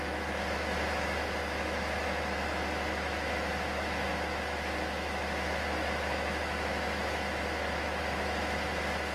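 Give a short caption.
Steady idling drone of a train standing at the platform: a low hum under several held tones that do not change.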